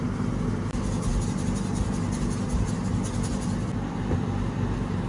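Hands rubbing salt into raw mutton on a plastic cutting board, with faint scratchy rubbing sounds over a steady low hum.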